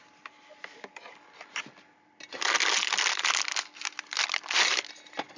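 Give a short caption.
Rustling and crinkling handling noise, like plastic or fabric being crumpled, with scattered clicks.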